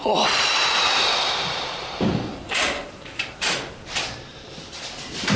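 A heavy metal door being opened, starting with a sudden loud scraping clang that rings and fades over about a second and a half. Several sharp metallic clicks and knocks follow, like a lock and bolt being worked, with a duller thud near the end.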